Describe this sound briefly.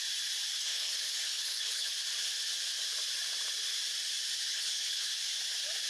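A steady, even hiss, strongest in the high range, holding unchanged throughout.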